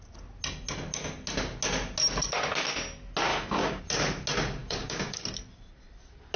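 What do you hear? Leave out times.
A hammer striking a steel pin punch to drive a rusted pin out of an antique car jack's parts.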